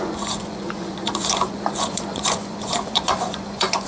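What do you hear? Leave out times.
M5 taper tap being turned by hand in a drilled hole in an aluminium tube, cutting threads with WD-40 as lubricant.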